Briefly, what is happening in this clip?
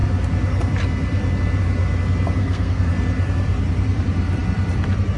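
Steady low drone of a fishing trawler's engine running, unchanging throughout, with faint steady higher tones above it.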